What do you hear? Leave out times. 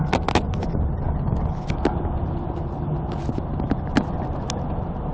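Road and engine noise of a moving vehicle on a highway, a steady low rumble with a faint steady tone.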